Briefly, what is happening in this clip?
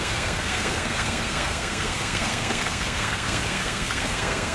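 Steady rush of flowing water in a Japanese garden, an even unbroken wash of sound.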